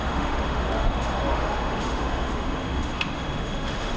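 Steady rumbling background noise with a constant thin high whine over it, and a light clink of a spoon on crockery about three seconds in.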